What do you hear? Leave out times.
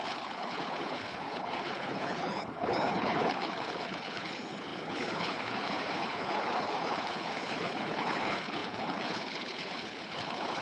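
Wind buffeting the microphone of a paraglider pilot's camera in flight.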